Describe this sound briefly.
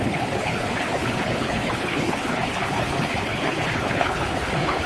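Shallow forest stream flowing steadily over stones.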